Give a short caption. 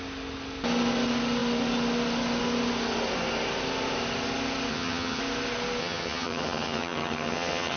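Volvo EC 300E crawler excavator's diesel engine running under hydraulic load, its pitch stepping up and down as the boom and bucket dig and the machine swings.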